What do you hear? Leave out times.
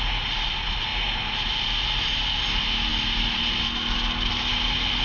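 A dual-sport motorcycle riding along a road: a steady drone of engine and rushing wind, with the engine note wavering a little now and then.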